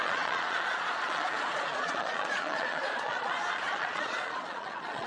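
Studio audience laughing after a sitcom punchline: one long, dense laugh that slowly dies away over the last couple of seconds.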